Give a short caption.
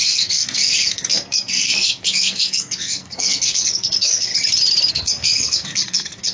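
A flock of Fischer's lovebirds chattering.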